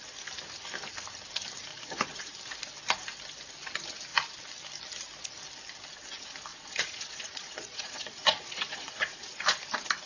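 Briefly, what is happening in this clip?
Fish deep-frying in hot oil in a wok: a steady sizzle with frequent sharp crackling pops scattered through it.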